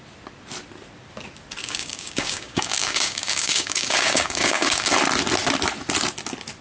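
Shiny foil trading-card packet being torn open and crinkled, a dense crackling that starts about one and a half seconds in and lasts about five seconds, after a few faint taps.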